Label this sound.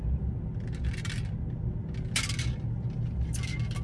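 car interior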